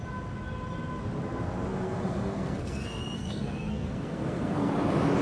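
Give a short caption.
City street traffic.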